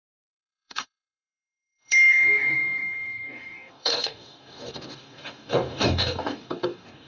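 A single clear ding about two seconds in, ringing out and fading over nearly two seconds. It is followed by sharp clinks and knocks of glassware being handled and set down.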